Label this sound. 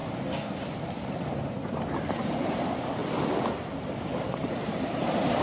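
sea waves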